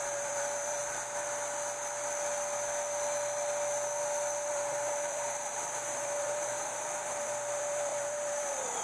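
Electric paint sprayer's 650 W turbine blower running steadily at full speed, a rushing blow with a steady whine over it. Near the end the whine glides down in pitch.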